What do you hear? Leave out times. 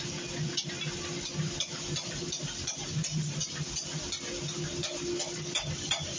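Mechanical power hammer forging a red-hot steel cleaver blank.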